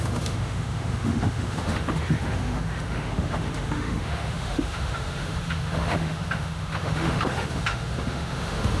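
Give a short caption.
Suzuki Samurai engines running at low revs while crawling over boulders, with frequent sharp knocks and clicks.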